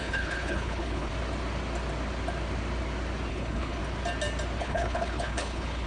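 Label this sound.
bell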